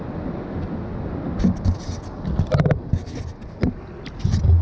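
Steady wind and water noise on a kayak at sea. A quick cluster of sharp knocks and clatters comes in the middle, the loudest sound, with a single sharp click a second later and a dull thump near the end.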